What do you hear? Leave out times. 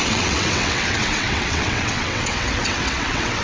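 Wet city street in the rain.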